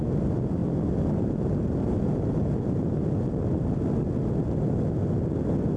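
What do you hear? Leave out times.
Rotax 582 two-stroke engine of a Quantum flex-wing microlight running steadily in cruising flight, mixed with wind rushing over the microphone.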